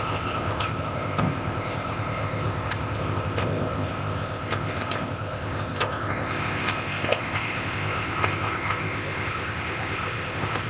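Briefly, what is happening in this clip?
JCB 3DX backhoe loader's diesel engine running steadily under load while the backhoe bucket digs into a pile of red stone, with scattered knocks of stone and bucket.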